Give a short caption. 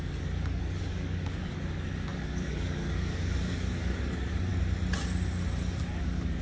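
Steady low rumble of distant traffic throughout.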